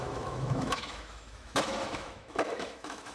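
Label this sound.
skateboard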